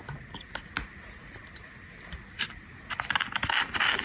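A few faint isolated clicks, then from about three seconds in a dense run of scratchy crackling and ticking as a small green circuit board is handled on a hardboard work surface.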